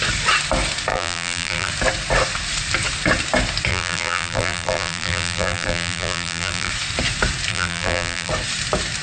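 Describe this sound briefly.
Stir-fry sizzling in a frying pan while a spatula stirs and scrapes, with frequent quick clacks against the pan.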